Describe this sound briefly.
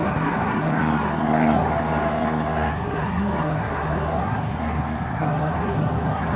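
Avro Lancaster bomber's four Rolls-Royce Merlin V12 piston engines and propellers, a deep steady drone as it flies past low.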